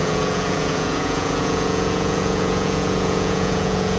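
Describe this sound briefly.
Two piston air compressors running together, a steady mechanical hum with a fast pulsing beat, pumping up the air system.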